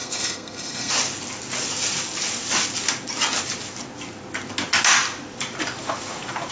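Clear plastic packaging rustling and crinkling as it is pulled off and handled, in short bursts, with one sharp loud crackle about four and a half seconds in.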